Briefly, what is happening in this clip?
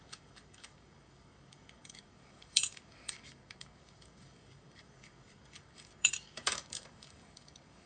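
Small metal parts of an Abu Garcia Ambassadeur 2500C baitcasting reel clicking and clinking as the reel is handled and taken apart.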